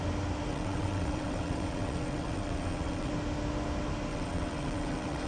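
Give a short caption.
Boeing 747-400F's four jet engines on final approach: a steady rumbling drone with a constant low hum.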